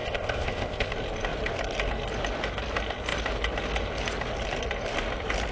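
A steady low mechanical rumble with a noisy midrange hiss, and many sharp, irregular clicks and ticks scattered through it.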